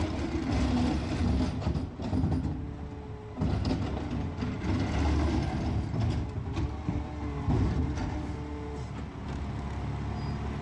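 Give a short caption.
Peterbilt 520 McNeilus ZR side-loader garbage truck running as it pulls up and stops, with a hiss of air brakes.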